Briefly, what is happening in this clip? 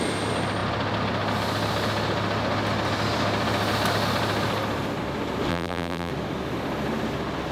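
Jet airliner noise on an airport apron: a steady roar with a thin high whine.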